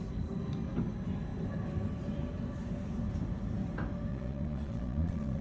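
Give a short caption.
Inside a CAF Urbos 3 tram running along the track.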